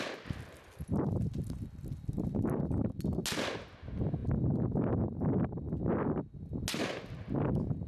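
Three pistol shots fired at a target 100 yards away, about three and a half seconds apart, each a sharp crack followed by a long rumbling tail.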